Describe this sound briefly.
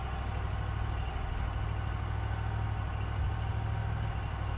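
Sawmill engine running steadily.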